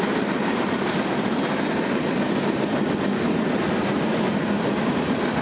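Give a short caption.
Freight cars (tank cars, boxcars and covered hoppers) rolling steadily past: the steady noise of steel wheels running on the rails.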